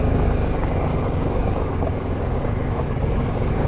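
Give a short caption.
BMW G310GS single-cylinder motorcycle engine pulling away at low speed.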